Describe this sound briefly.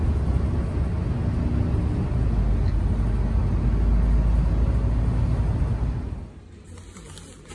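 Inside a moving city bus: steady low engine and road rumble, with the engine note rising and falling a few times.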